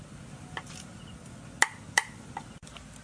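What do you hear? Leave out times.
Cleaver blade knocking on a wooden log chopping board while small catfish are cut and cleaned: a few light taps.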